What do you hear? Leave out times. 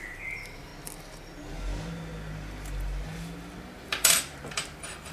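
Handling noise from a smartphone and its packaging: scattered light clicks and taps.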